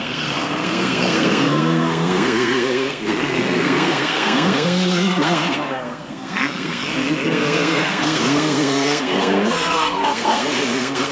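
Motocross bike engines revving hard, their pitch repeatedly rising and falling as the riders accelerate and shift along the dirt track. The engines drop away briefly about a second before the end.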